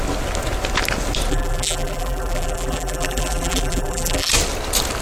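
Close-miked chewing and mouth sounds of someone eating fried noodles, with scattered small clicks. A louder, sharp sound comes about four and a half seconds in as a forkful of noodles goes into the mouth.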